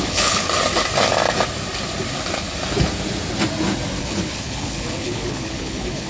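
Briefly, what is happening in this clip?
Handfuls of wet leafy greens being dropped and pushed into a metal saucepan.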